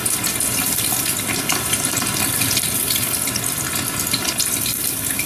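Chicken karaage deep-frying in oil at about 180 °C on its second fry: a steady, dense sizzle with a fine crackle of small pops from the vigorously bubbling oil.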